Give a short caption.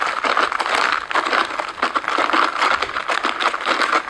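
Ice cubes being crushed in a countertop ice crusher.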